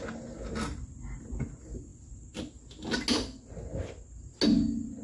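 Scattered metal clinks and clanks of a wrench and shock-mount hardware while a front shock absorber is unbolted and pulled free. A sharp clank about two and a half seconds in is the loudest, and another near the end rings on briefly.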